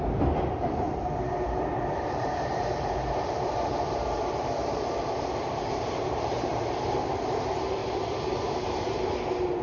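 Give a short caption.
Kawasaki C151 metro train heard from inside the car, running through a tunnel: steady rail and wheel noise with the multi-tone whine of its GTO traction inverter and motors.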